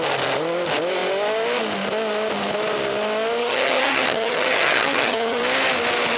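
Lola T620 single-seater race car engine heard from the cockpit. The engine is pulled hard and then backed off again and again through a slalom, so its pitch rises and falls repeatedly with short dips. A rushing hiss of tyres and wind grows louder in the second half.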